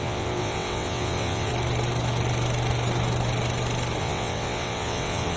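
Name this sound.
background noise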